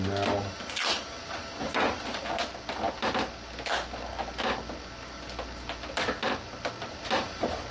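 Sharp, irregular clicks and snaps, about one or two a second, from vinyl wrap film being pulled and pressed down by hand on a fiberglass snowmobile hood.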